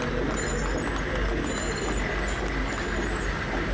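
Military pickup trucks driving slowly past in a column, engines running with a steady low rumble, amid voices in the background.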